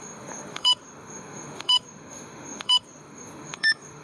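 AVALID kids' walkie-talkie beeping at each button press while cycling through its menu settings: four short beeps about a second apart, the last one higher-pitched.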